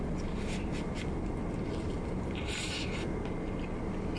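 Paper food wrapper rustling and crinkling, with a few small clicks early on and one longer rustle about three seconds in, over a steady low rumble inside a car.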